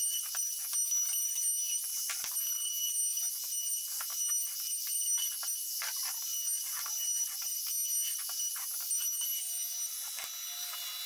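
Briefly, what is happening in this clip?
A compact trim router whines at high pitch and cuts unevenly along the edges of a wooden frame.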